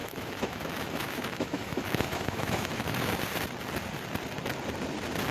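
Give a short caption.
Passenger train running at speed, heard from a coach window: a steady rush of running and wind noise with many irregular crackles, as wind buffets the microphone.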